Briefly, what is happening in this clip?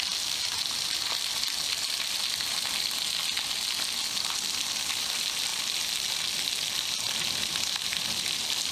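Heavy monsoon downpour falling steadily on pavement, a parked car and garden plants, with water streaming off a roof edge.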